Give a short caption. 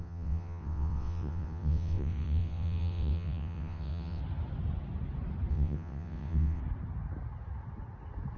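Wind buffeting the microphone: a steady, uneven low rumble.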